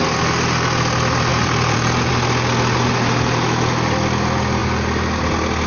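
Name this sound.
tractor engine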